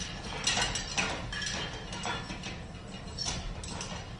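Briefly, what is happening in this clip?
A puppy clambering over a metal pet gate: the gate rattles and clicks under its paws.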